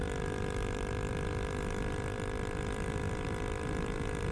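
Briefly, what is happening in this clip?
Honda Rebel 300's single-cylinder engine accelerating through the gears.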